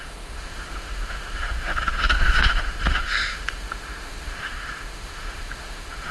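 Footsteps on a soft dirt trail with a low rumble on the microphone, and a few short sharp snaps about halfway through.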